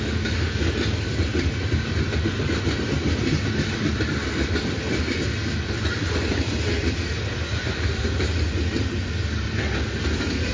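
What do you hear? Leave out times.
Freight train cars, mostly boxcars and covered hoppers, rolling past close by.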